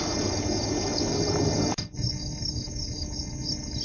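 Steady high-pitched chorus of crickets, with a brief drop-out about two seconds in where the recording cuts.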